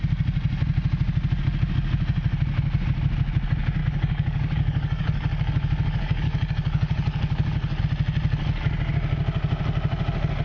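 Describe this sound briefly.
Ducati 1199S Panigale's 1198 cc Superquadro V-twin idling steadily through a full Termignoni exhaust, with a deep, even exhaust note.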